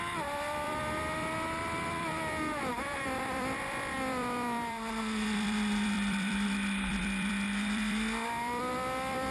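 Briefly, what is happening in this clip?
Honda CB1000R's inline-four engine heard from the bike.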